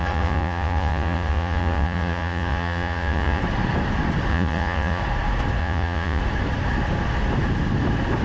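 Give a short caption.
Wind rushing over the microphone of a bike-mounted camera on a fast road-bike descent, together with tyre and road noise: a steady, loud low rumble with a few faint steady tones above it.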